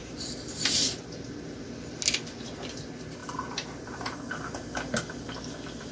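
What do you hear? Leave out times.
A plastic bottle of carbonated Mountain Dew Game Fuel soda twisted open.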